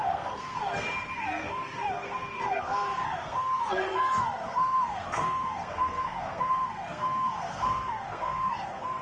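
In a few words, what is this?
siren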